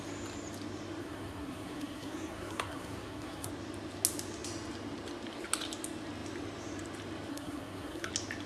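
Yorkshire terrier eating food from a hand, its chewing heard only as a few faint scattered clicks over a steady low hum.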